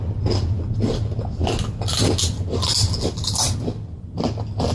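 Dirty Potato Chips, hard potato chips, being bitten and chewed: a few separate, really crunchy crackles, the loudest about two to four seconds in.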